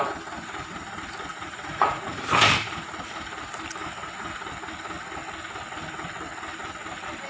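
Diesel engine of a loaded light dump truck idling steadily, with a few brief louder noises about one and a half to two and a half seconds in.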